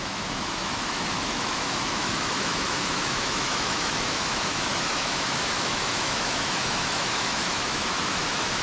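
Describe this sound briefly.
Small creek waterfall pouring over a rock ledge into a pool.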